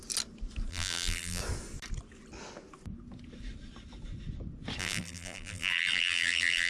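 Spinning rod and reel being cast and reeled in: a swish of the cast about half a second in, then handling clicks and reeling. About five and a half seconds in comes a loud, shrill, wavering sound lasting about a second.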